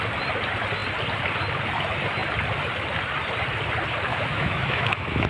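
Steady outdoor rushing noise that cuts off suddenly near the end.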